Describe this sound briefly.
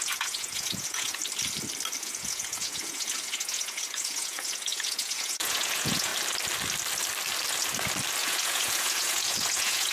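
A faint steady hiss with scattered light clicks and taps as sugar is added to a glass bowl of crushed peanuts.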